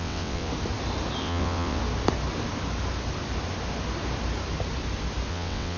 Soundscapes > Nature
AMBBird birdsong bird sing city room tone DOI FCS2
bird, outdoor